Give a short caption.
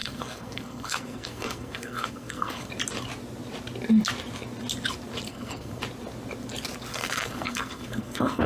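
Close-miked chewing of Caesar salad, romaine lettuce and croutons, heard as a scatter of small crisp crunches and mouth clicks.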